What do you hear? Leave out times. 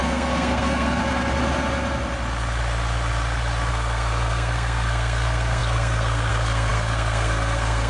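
Massey Ferguson 385's four-cylinder diesel engine running steadily under load, pulling a rotavator through dry soil.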